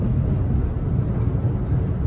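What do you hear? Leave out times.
R68-series subway train pulling out of a station and accelerating into the tunnel: the traction motors whine, rising steadily in pitch, over a growing rumble of wheels on rails.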